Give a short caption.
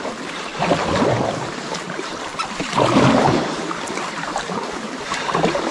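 Kayak paddle strokes in a shallow creek: the blade splashing and pulling through the water.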